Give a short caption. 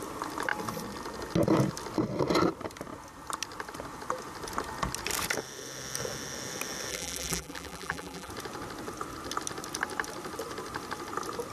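Underwater audio from a camera in its housing.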